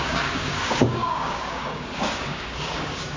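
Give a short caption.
Ice hockey play in an echoing indoor rink: skate blades scraping and swishing on the ice and sticks on the ice over a steady low hum.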